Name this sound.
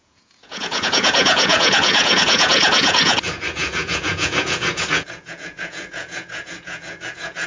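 angle grinder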